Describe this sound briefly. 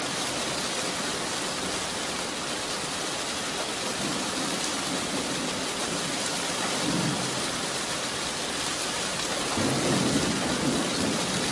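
Steady rain with thunder rumbling several times.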